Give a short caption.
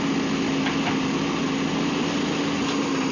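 JCB 3DX backhoe loader's diesel engine running steadily while the backhoe digs soil.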